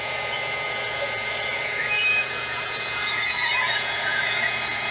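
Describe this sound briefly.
Handheld craft heat gun blowing.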